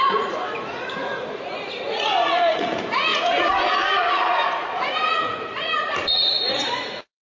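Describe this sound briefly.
Basketball game sound from courtside: a ball bouncing on the hardwood, knocks and voices of players and a thin crowd in the arena.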